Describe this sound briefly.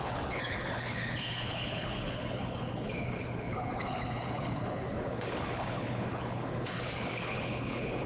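Badminton rally in a large echoing hall: sharp cracks of rackets striking the shuttlecock, many short high squeaks of shoes on the court floor, and a steady low hum underneath.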